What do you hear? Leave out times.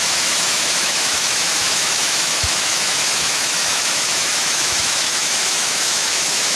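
Heavy rain falling steadily, a dense even hiss of the downpour with water pouring off the metal roof edges.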